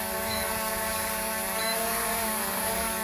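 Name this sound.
drone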